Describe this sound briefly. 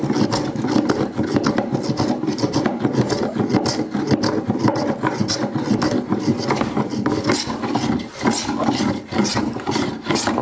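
Hand rasp filing the edge of an oak board in quick repeated strokes, taking one high end down toward a marked width line.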